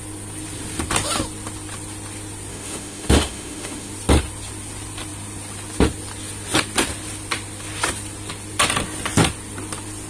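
Hard plastic basket being handled and flexed on a table: an irregular string of sharp knocks, clicks and creaks, the loudest about three seconds in, over a steady background hum.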